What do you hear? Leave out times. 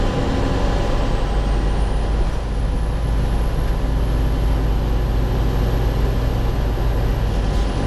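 Interior sound of a 2003 Gillig Phantom transit bus under way.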